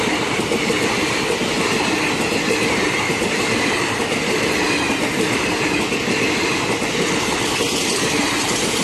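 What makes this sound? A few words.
train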